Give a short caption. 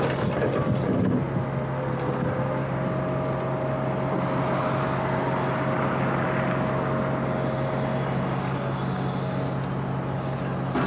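Timber truck's diesel engine running steadily while its truck-mounted loader crane works, with a tone that wavers up and down in pitch as the crane moves.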